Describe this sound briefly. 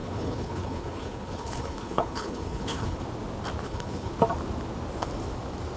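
Wooden walking stick tapping on a paved path.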